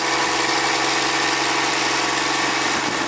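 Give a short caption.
Diesel engine of a Challenger MT rubber-tracked tractor running steadily while it turns with a mounted reversible plough.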